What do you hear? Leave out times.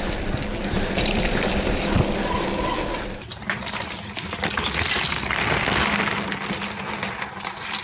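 Mountain bike riding over a dirt trail: the tyres running on dirt and the bike's chain and frame rattling, under a steady low rumble of wind on the camera microphone.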